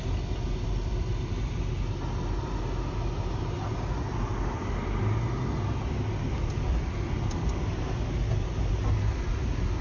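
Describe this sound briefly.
Vehicle engine and tyre rumble heard from inside the cabin, driving slowly over a rough gravel and stone track. A steady low rumble.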